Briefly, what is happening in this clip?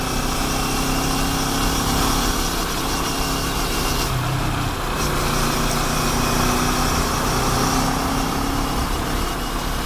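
CFMoto NK400's stock-exhaust parallel-twin engine running under way, its note rising and falling with throttle and gear changes, a couple of times dipping briefly, over steady wind and road rumble.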